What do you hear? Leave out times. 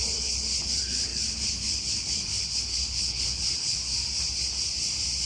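A chorus of cicadas gives a continuous, high-pitched buzz with a fast, fine pulse.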